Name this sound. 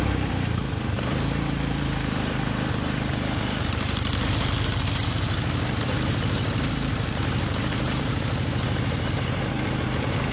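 generator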